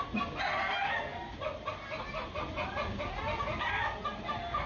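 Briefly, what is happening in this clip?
Roosters crowing repeatedly, about six crows spread over the span.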